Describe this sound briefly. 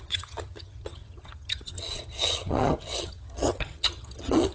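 Close-miked eating of thick, saucy Xinjiang fried rice noodles with celery: continuous wet chewing and crunching clicks, broken several times by louder slurps of noodles.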